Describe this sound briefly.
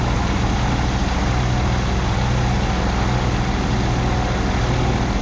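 Delta-wing trike's engine and propeller idling steadily, a constant low hum with no change in pitch.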